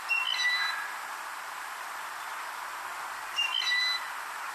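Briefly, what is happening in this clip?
Blue jay giving its squeaky gate, or rusty pump-handle, call.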